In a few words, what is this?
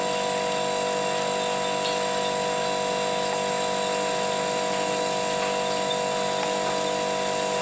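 electrical hum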